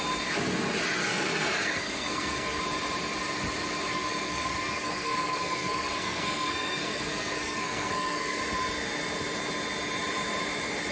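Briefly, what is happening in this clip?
Battery-powered leaf blower running steadily with its nozzle held over a 2-inch PVC conduit, blowing air down the pipe to push a plastic bag and pull string through the underground run.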